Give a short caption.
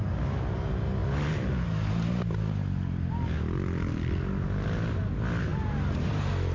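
Racing ATV engines revving hard, more than one at once, their pitch rising and falling again and again.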